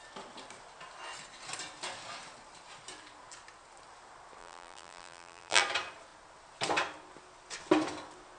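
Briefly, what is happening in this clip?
Outdoor cooking and fire-tending handling.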